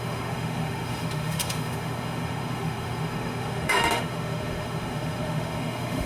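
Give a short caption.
A wooden spoon knocking and scraping in a nonstick frying pan of simmering sauce.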